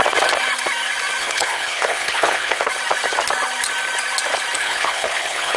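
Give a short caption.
Wooden fence pickets knocking and clattering as they are set down one after another on a wooden frame, with a faint steady hum underneath.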